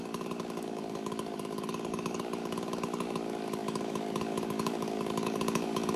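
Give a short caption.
Chainsaw cutting into the base of a large tree to fell it: the engine runs steadily under load in the cut, and in three stretches its pitch swings up and down again and again as the saw works the cut.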